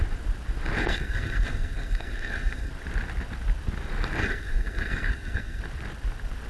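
Strong wind buffeting the microphone with a steady low rumble, over the wash of wind-driven choppy water. A single sharp click about a second in.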